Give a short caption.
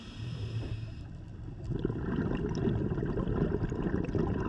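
Scuba diver breathing through a regulator underwater.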